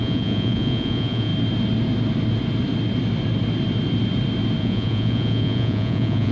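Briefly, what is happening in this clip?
Steady low hum inside the cabin of a Boeing 777-300ER taxiing, its GE90 engines at low thrust, with a faint high whine in the background.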